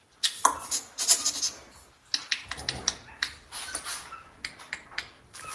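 A run of quick, irregular clicks and smacks, some of them with a short pitched chirp.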